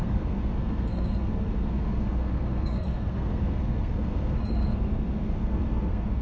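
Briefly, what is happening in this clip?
Semi truck cab at highway speed: a steady low rumble of engine and road noise with no change throughout.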